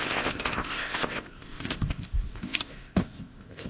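Handling noise from small items and packaging being moved: rustling for about the first second and a half, then a few light clicks and taps.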